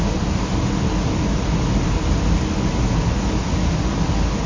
Ambient Tone
Ambient room or building tone.
ambiance, ambience, ambient, atmo, atmos, atmosphere, background, background-sound, general-noise, hum, indoors, noise, room, room-noise, tone, white-noise